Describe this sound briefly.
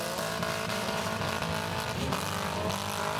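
Many front-wheel-drive demolition derby cars revving their engines at once, with tyres squealing, making a dense continuous racket of overlapping rising and falling engine notes.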